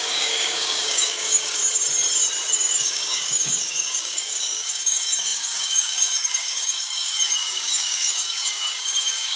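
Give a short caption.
Electric angle grinder with a wood-carving cutter running under load, grinding out the hollow of a wooden bowl: a continuous cutting noise with a high motor whine that wavers in pitch.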